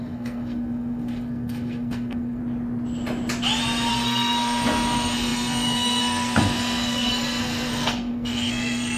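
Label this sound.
drill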